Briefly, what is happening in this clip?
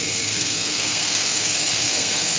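Spoonfuls of banana malpua batter deep-frying in hot oil in a pan.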